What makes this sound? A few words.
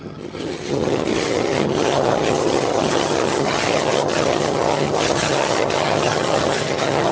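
wind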